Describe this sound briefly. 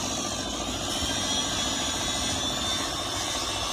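Compressed-air paint spray gun hissing steadily as it sprays paint onto a truck cab.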